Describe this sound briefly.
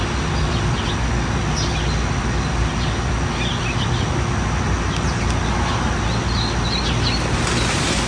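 Outdoor garden ambience: scattered short bird chirps over a steady high-pitched insect drone and a low background hum.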